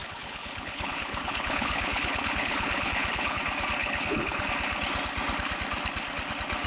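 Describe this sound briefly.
A Peter-type single-cylinder diesel engine running steadily, driving a belt-driven tube well pump, with the rush of a heavy stream of water pouring from the pump's outlet pipe.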